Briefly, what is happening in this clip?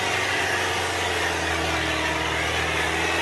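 Engine of an open-topped off-road 4x4 running steadily as it drives along a rough dirt track, heard from inside the open cab.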